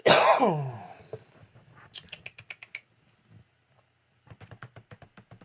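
A man clears his throat with a short cough that falls in pitch, the loudest sound, just after the start. Then come two runs of rapid computer keyboard clicks, about eight a second, around two seconds in and again from about four and a half seconds to the end.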